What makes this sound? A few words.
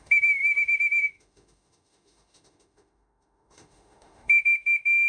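whistle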